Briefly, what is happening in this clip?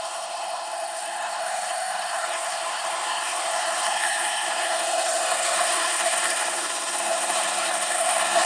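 Electric-powered NH-90 scale model helicopter in flight: a steady high whine from its electric motor and 1.85 m rotor, several held tones with a strong hiss on top.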